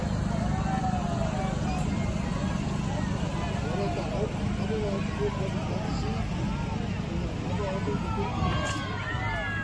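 Diesel engine of a Kubota compact tractor running at low speed close by, a steady low rumble, with spectators' voices calling out over it, more of them near the end.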